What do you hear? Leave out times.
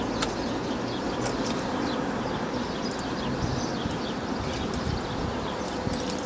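Open-air ambience.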